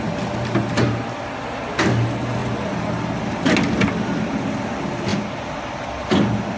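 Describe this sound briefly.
Duct seam closing machine working a galvanized steel duct: a low motor hum that rises and falls.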